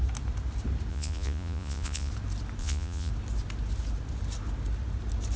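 Small screwdriver working the screws of a plastic terminal block while wires are handled: faint, scattered clicks and ticks, most of them in the first half, over a steady low hum.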